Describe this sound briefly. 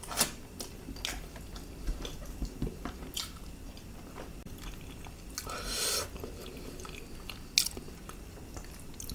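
Close-miked eating sounds: chewing of chicken curry and naan by hand, with scattered wet mouth clicks and smacks.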